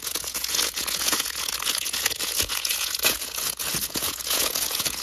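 Clear plastic wrapper crinkling and tearing as it is peeled off a stack of trading cards, a continuous run of sharp crackles.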